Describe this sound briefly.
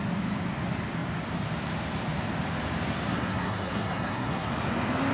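A 2003 Mitsubishi Lancer driving slowly away at low speed, giving a steady low engine and road hum.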